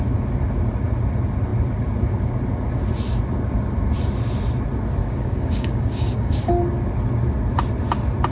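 Steady low hum inside a stationary car's cabin, with a few light fingertip taps on the infotainment touchscreen and a single short beep about six seconds in.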